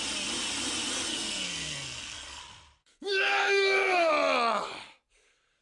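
Power drill whirring for about three seconds over a man's groaning, cutting off abruptly; then a loud, long "woo!" falling in pitch.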